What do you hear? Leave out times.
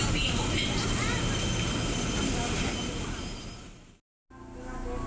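Inside an electric commuter train rolling slowly along a station platform: steady running noise of wheels on track.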